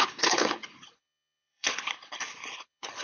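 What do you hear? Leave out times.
Paper panels being creased with a bone folder.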